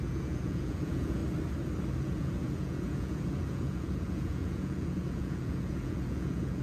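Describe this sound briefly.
Cabin drone of a de Havilland Canada DHC-6 Twin Otter's two Pratt & Whitney PT6A turboprop engines and propellers on approach, heard from inside the cabin beside the wing. A steady, loud hum with layered low propeller tones.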